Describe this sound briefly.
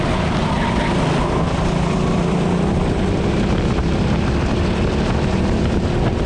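A racing engine running hard through a practice lap, its revs repeatedly dropping and climbing again, under a steady rush of wind and road noise. Several short, higher-pitched squeals cut in at intervals.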